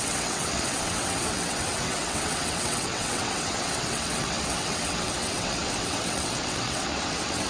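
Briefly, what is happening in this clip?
Shifen Waterfall, a broad curtain of water falling over rock ledges into a pool, making a steady, unbroken rushing sound.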